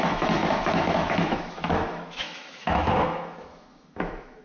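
Plastic boilie rolling table at work: the ridged top board is pushed rapidly back and forth over the bait paste, a quick scraping rattle. It stops about two seconds in, followed by a few knocks as the board is lifted off and set down on the worktop, the loudest about three seconds in, then a couple of light clicks.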